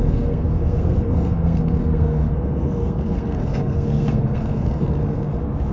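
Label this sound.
cat eating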